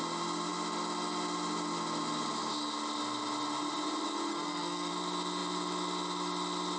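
CNC milling machine cutting an aluminium alloy part with an end mill: a steady spindle and cutting whine made of several held tones over a hiss. Lower tones slide up and down as the machine moves.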